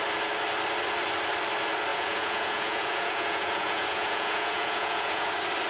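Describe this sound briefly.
Metal lathe running with its three-jaw chuck spinning, a steady mechanical drone carrying several constant tones.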